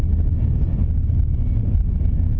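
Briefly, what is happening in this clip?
Steady low rumble of a Shinkansen bullet train running at speed, heard from inside the passenger car.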